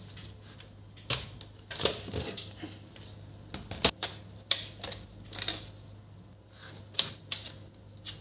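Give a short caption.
Irregular plastic clicks and knocks as an HP EliteBook 8460 laptop is handled: the charger plug pulled out, the laptop turned over on a wooden table, and its battery and bottom cover unlatched and lifted off.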